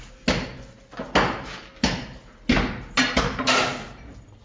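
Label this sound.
hammer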